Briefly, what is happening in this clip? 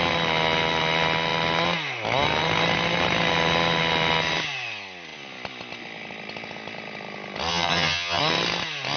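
Husqvarna 372XP two-stroke chainsaw at full throttle, ripping a rambutan log lengthwise along the grain.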